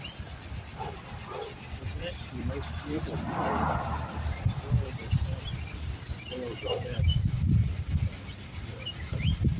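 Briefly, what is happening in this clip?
An insect chirping in fast, even, high-pitched pulses that keep on without a break, faint, with irregular low rumbles and thumps underneath.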